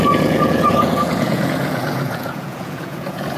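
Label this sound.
car engine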